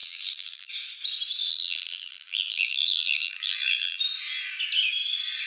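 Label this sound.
birds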